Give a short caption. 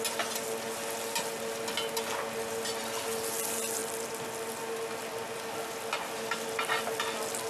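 Spring-onion batter pancake sizzling in a round cast-iron pan, with scattered crackles and pops throughout, over a steady hum.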